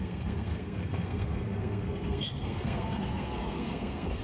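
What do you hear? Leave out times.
Hiroden 1900-series streetcar passing close by: a steady low running rumble and hum.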